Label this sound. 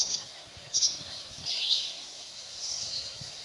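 songbird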